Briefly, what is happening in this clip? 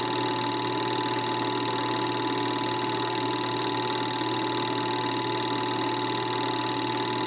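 Film projector running: a steady mechanical whir and clatter with a constant whine, unchanging throughout.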